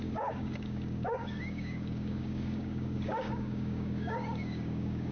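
A dog barking in short yips about once a second over the steady drone of an idling engine.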